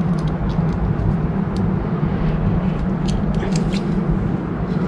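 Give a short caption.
Light, scattered clicks and small rustles of wires and a small plastic switch connector being handled, over a steady low hum.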